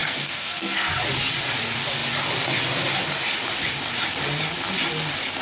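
Onion-tomato masala with ground spice paste sizzling in oil in a kadhai, stirred with a metal spatula that scrapes and knocks against the pan. The masala is being fried until the oil separates from it.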